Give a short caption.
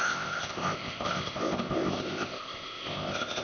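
Electric hand mixer running steadily, its beaters whipping heavy cream and powdered sugar in a glass bowl toward stiff peaks.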